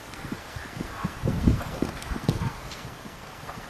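Horse's hooves cantering on grass: a run of dull thuds, loudest about halfway through, then the hoofbeats stop.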